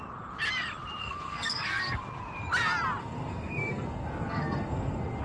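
Seagull cries: three loud calls about a second apart, followed by fainter ones, over a steady rushing background noise.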